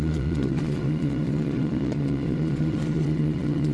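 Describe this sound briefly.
Cabin noise of a Boeing 737-800 rolling out and turning off the runway after landing.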